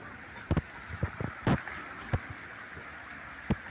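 Steady rush of a shallow stream running over rocks, with about five short sharp knocks scattered through it.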